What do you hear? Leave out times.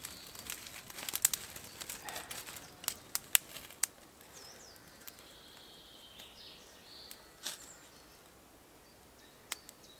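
Small wood fire crackling and snapping as dry kindling catches and is fed.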